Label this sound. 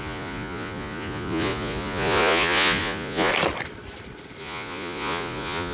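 wind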